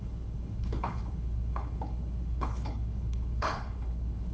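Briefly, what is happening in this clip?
Electric stand mixer running fast with a steady whine, beating stiff cream cheese and powdered sugar.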